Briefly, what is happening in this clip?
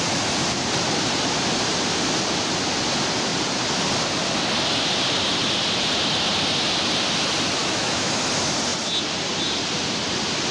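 Water rushing through the open sluice gates of a river barrage and churning below them: a loud, steady rush of falling water.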